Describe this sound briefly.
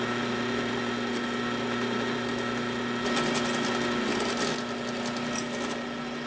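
A few light knocks and clicks.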